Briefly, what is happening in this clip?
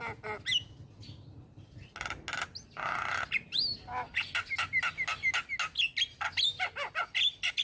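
Male Javan myna singing: fast chattering runs of clicks and harsh squawks mixed with whistled notes that slide up and down.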